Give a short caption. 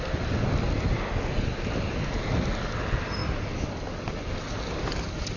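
Wind buffeting the microphone of a camera on a bicycle being ridden fast on asphalt, with road rumble.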